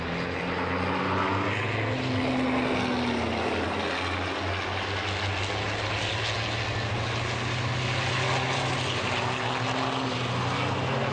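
Several racing trucks' big turbodiesel engines running hard in close succession, their overlapping engine notes rising and falling in pitch over a steady rush of noise.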